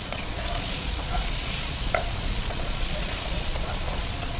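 Freshly added chopped onion frying in ghee with a tempering of mustard seeds, chana dal, peanuts and chillies in a wok, sizzling steadily as it is stirred with a ladle, with a few faint ladle ticks.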